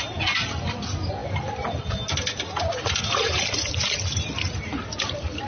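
Muddy water sloshing and splashing in a plastic bucket as a hand and a wooden stick are worked in it, with scattered clicks and knocks.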